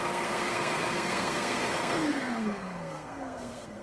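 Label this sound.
electric motor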